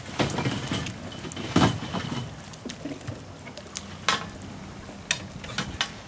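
Sunfish sailboat being handled: irregular knocks and clatter from its hull and fittings, about eight sharp ones, the loudest about one and a half seconds in.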